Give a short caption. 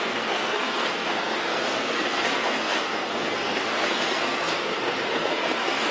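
New York City Subway R160A-1 train running past on the rails as it leaves the station.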